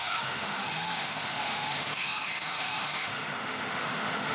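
Steady rushing hiss of a fire-hose water jet on a burning wooden shed, surging louder briefly at the start and again about one and a half seconds in, over the steady low hum of a fire engine running.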